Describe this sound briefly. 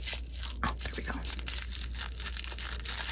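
Pink tissue paper being pulled open and unfolded by hand, tearing and crinkling in a run of small crackles and rustles.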